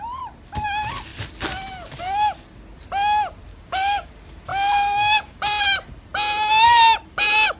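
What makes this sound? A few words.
magpie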